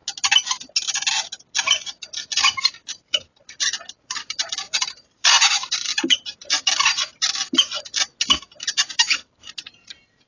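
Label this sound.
motorcycle rattle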